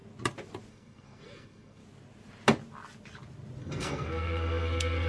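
A few clicks, the loudest a sharp click nearly two and a half seconds in. Then, about three and a half seconds in, the lift motor on the test jig starts under the Otis OVF20 inverter drive, which is driving it in the 'up' direction. The motor rises within half a second to a steady electric hum with a whine above it.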